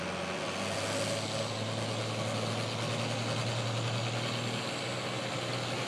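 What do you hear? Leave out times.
International 1066 tractor's six-cylinder diesel running steadily as it sits hooked to the pulling sled.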